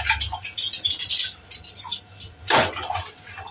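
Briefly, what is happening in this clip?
Utensils being washed by hand in a basin of water.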